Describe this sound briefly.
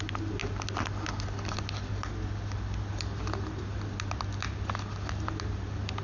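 Foil wrapper of a Pokémon trading-card booster pack crinkling and tearing as fingers peel it open: quiet, irregular crackles and ticks, with a few sharper snaps, over a steady low hum.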